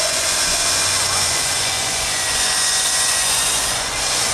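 Water-fed electric diamond core drill running steadily as it bores into concrete, a steady hiss with a faint motor whine.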